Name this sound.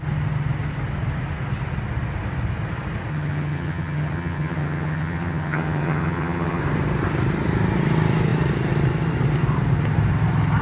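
traffic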